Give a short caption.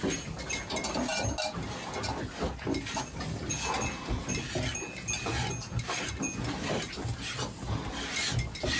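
Livestock being fed and tended in a wooden barn.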